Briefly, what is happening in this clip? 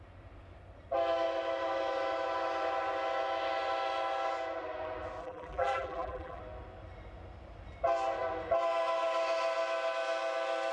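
CSX diesel locomotive's air horn sounding its grade-crossing signal.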